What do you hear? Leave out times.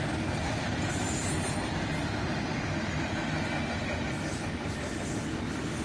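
Double-stack container well cars of a freight train rolling past steadily, steel wheels rumbling on the rails, with a high wheel squeal at times.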